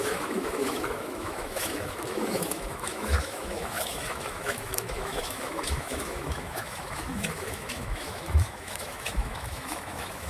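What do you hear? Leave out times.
Shallow water splashing around a man's legs as he wades, dragging a cast net full of fish through it: irregular splashes over a steady wash of water noise.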